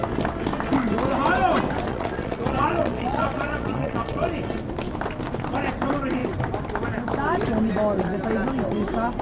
santa on corner
santas show ends...